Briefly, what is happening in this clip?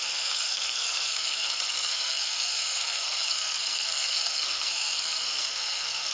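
Mini pizzas sizzling in a hot metal pan: a loud, steady, high hiss.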